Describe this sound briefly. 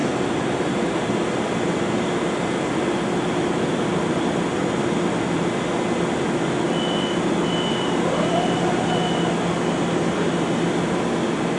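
Bombardier M7A electric multiple unit standing with its equipment humming steadily.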